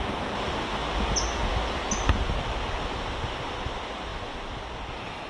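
Shallow stream water running steadily over rocks, with three short high, slightly falling calls from a common kingfisher, two in the first half and one near the end. One sharp knock comes about two seconds in. The sound fades away near the end.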